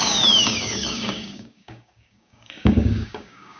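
Einhell TC-ID 1000 E impact drill's motor spinning down after the trigger is released, its whine falling in pitch and fading over about two seconds. A short thud follows about two and a half seconds in.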